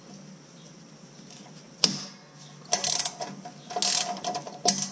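Socket ratchet wrench clicking as bolts are backed out of the lawn tractor's transmission mounting bracket. One sharp click comes about two seconds in, then short bursts of ratchet clicking from about three seconds in.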